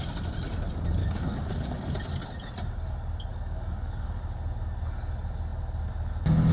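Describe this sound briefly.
Military vehicles driving on dirt: first a tracked armoured personnel carrier passes close, its engine and tracks making loud, rough noise.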